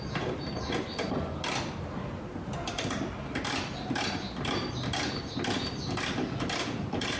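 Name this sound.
ratchet wrench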